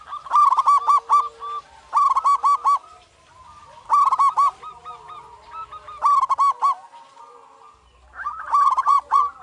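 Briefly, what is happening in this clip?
Zebra dove (perkutut), a local Indonesian bird, singing loudly.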